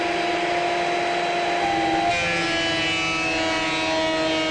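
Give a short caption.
Ozito 2000-watt planer thicknesser running with a loud, steady motor whine while boards of old beehive-box timber are fed through and planed, the pitch shifting several times as boards go into and out of the cutter.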